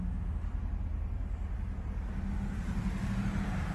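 Steady low hum inside the cabin of a 2012 Nissan Rogue, its 2.5-litre four-cylinder idling.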